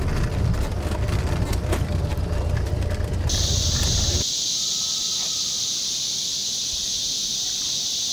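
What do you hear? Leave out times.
A Cessna 182's six-cylinder piston engine and propeller running as the plane rolls along a grass strip, heard from the cockpit.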